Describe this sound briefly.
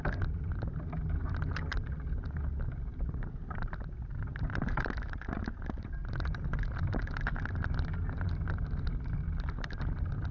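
Riding a bicycle along a bumpy trail: wind rumbling steadily on the camera's microphone, with frequent clicks and rattles from the bike.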